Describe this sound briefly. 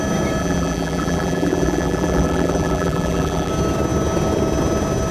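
Helicopter turbine and rotor heard from inside the cabin during lift-off: a steady loud drone with a constant high whine over it.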